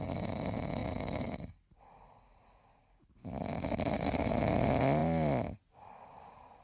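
French bulldog snoring in its sleep: two long, loud snores of about two seconds each, each followed by a softer breath.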